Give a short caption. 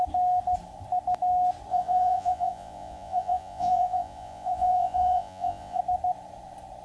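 Morse code (CW) signal on the 20-metre band received through an Elecraft KX3 transceiver: one steady beep tone keyed on and off in dots and dashes over faint band hiss.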